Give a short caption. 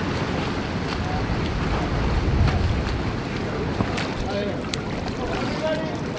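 Wind rumbling on the microphone over water lapping and splashing in a swimming pool as uniformed swimmers tread water.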